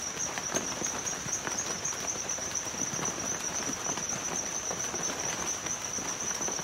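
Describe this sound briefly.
A steady chorus of rainforest insects, one continuous high-pitched shrill that holds at the same pitch throughout.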